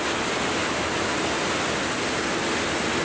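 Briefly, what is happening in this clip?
A steady rushing wash of noise.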